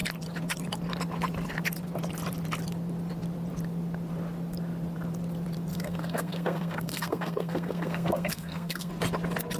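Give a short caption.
Close-up eating sounds of cheesy macaroni: wet chewing and a metal fork scraping and clicking against an aluminium foil tray.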